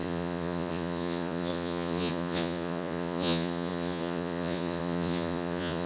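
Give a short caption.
Wet, squishy sounds of fingers mixing rice with saucy chicken chilli on a plate. A few short sticky clicks stand out.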